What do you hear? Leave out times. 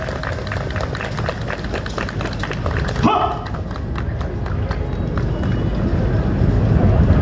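Many quick footsteps of a yosakoi dance team running across a stage floor.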